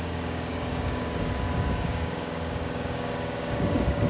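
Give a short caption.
2004 Bitelli BB632 wheeled asphalt paver's diesel engine running steadily as the machine drives slowly.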